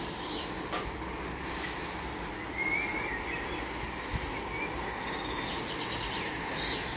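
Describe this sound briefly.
Small birds chirping and trilling now and then over a steady outdoor background hiss.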